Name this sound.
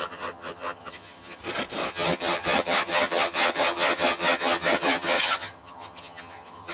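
hand saw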